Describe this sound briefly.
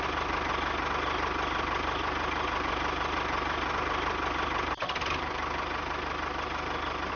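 Tractor engine running steadily at a low idle with a rhythmic knock.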